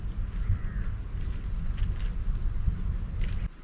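Wind rumbling on the microphone over a steady high insect drone, with faint rustles of hands working ground bait into a feeder from a plastic bag. The sound drops abruptly near the end.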